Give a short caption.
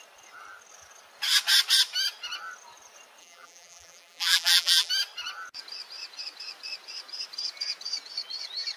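Red-necked falcon calling.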